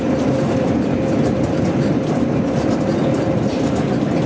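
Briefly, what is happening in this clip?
Rack railcar of the Pilatus cogwheel railway running through a rock tunnel.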